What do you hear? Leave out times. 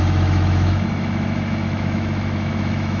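Wacker Neuson 38Z3 mini excavator's diesel engine idling steadily.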